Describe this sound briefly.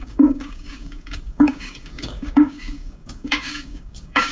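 A metal stockpot held upside down and knocked as it is emptied into a smaller pot: about seven sharp, unevenly spaced clanks, each with a short metallic ring.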